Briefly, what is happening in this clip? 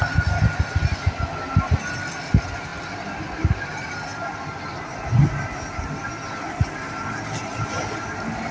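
Ural-4320 six-wheel army truck's diesel engine running as the truck is driven off its parking spot. A steady high tone runs throughout, with irregular low thumps.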